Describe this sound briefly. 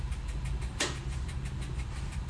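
Diesel engine of a Y1 railcar running as it pulls away, heard from the driver's cab.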